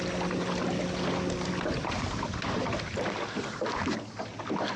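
Electric bow-mounted trolling motor humming steadily, cutting off just under two seconds in. After that, a few light clicks and knocks.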